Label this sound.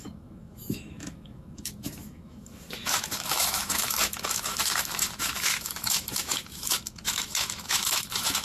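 plastic packaging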